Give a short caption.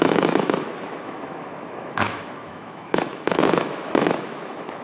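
Aerial fireworks shells bursting.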